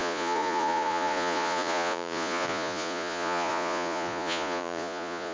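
Steady background hiss, with a sharp knock about four and a half seconds in as a Madura cow steps onto the platform of a steel-cage livestock scale.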